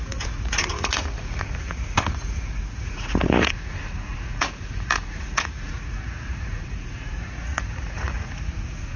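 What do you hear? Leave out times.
Popcorn kernels popping on hot charcoal under a grill grate: sharp single pops at irregular intervals, about a dozen in all, over a low steady background rumble.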